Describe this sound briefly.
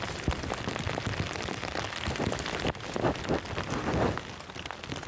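Rain falling on a tarp shelter overhead.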